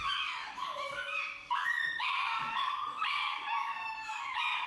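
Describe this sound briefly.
A dog crying out at an injection in the scruff of its neck.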